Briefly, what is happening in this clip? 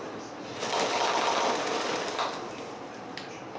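A utensil stirring and scraping in a pan of marshmallows on the stove, with three longer bursts of bag rustling and a few sharp clicks of utensil against the pan.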